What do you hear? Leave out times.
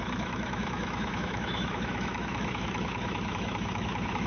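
Bare diesel engine running out of its vehicle.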